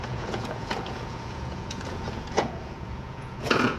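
Handling noise from disassembling a plastic fan motor housing with a screwdriver: a few sharp plastic clicks about two and a half seconds in and a short scraping rustle about three and a half seconds in, over a steady background hum.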